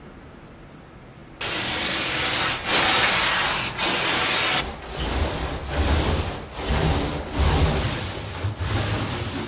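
Small paint roller rolling primer onto a fiberglass shower surround: a rubbing swish in repeated strokes, roughly one a second, starting about one and a half seconds in.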